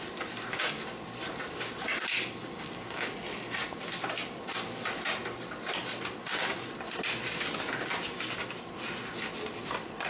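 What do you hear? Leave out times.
Hand scissors snipping through printer paper, cutting out a shape: a long run of short, irregular snips with the paper rustling as it is turned.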